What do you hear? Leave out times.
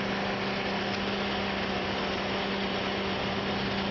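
Jeep Wrangler's engine held at high revs while its oversized mud tires spin and churn through deep mud.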